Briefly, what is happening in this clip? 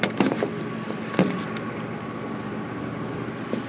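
Camera handling: a loud knock as the camera is set down on a car's roof.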